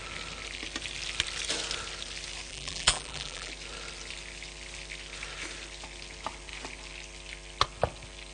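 Oil sizzling and crackling in a frying pan of breaded chicken breasts, a steady hiss with a few sharp clicks: one about three seconds in and two close together near the end.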